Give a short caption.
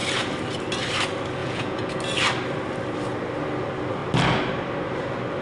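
A metal knife scraping and rubbing on a cooling table as a slab of cooked sugar is folded over.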